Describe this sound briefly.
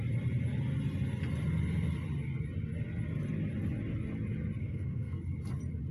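Cabin noise inside a GAZelle Next minibus while it drives.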